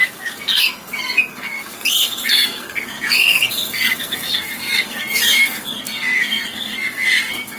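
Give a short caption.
A flock of German Roller canaries singing.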